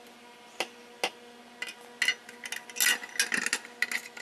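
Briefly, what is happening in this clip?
Hands working on small tool parts: scattered sharp clicks and taps with short stretches of rubbing or scraping, over a faint steady hum.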